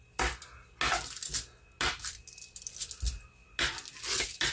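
Metal kitchen tongs clicking and a sheet of aluminium foil crinkling under a pork chop, in about six short, sharp bursts with quiet gaps between.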